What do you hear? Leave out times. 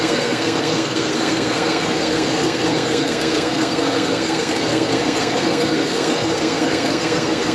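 Sheldon metal lathe running under power with its carriage feed engaged: the gear train, quick change gearbox and lead screw turning, a steady mechanical whir with a few held tones and no cut being taken.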